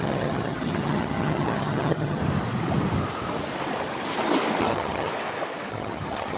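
Thunderstorm wind gusting hard, buffeting the microphone, with heavy rain starting to pour: a steady rush of noise.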